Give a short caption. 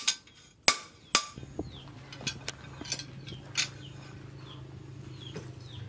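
Steel tongs and tool pieces clinking and knocking together as they are handled.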